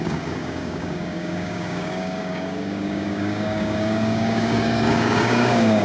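Toyota Land Cruiser 70-series engine pulling through loose sand, its revs and loudness climbing gradually as it approaches, then dropping back near the end.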